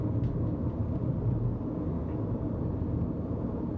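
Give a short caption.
Steady road and engine noise of a car driving along, heard from inside the moving car: a dense, even low rumble with no let-up.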